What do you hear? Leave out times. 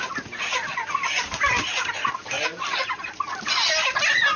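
A flock of black broiler chickens clucking and squawking, with scattered knocks and rustles, as the birds are caught for harvest.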